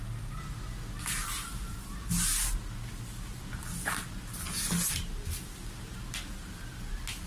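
Tarot cards dealt onto a table one at a time: a series of about seven short papery swishes and flicks as cards slide off the deck and land, the sharpest a little past the middle.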